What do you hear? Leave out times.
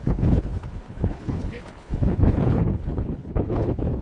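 Strong coastal wind buffeting the microphone.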